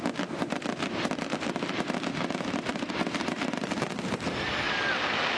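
Aerial fireworks display: a dense barrage of shell bursts with rapid crackling reports. About four seconds in it eases to a steady hiss, then a few more sharp cracks come near the end.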